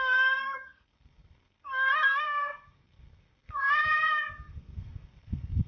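A domestic cat meowing three times in a row, each meow drawn out to nearly a second, followed by low rumbling and knocking over the last two seconds.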